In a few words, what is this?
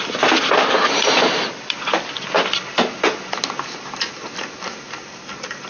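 model train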